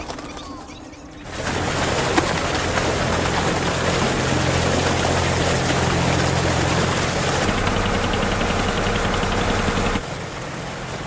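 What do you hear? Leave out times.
A small motorboat's engine running.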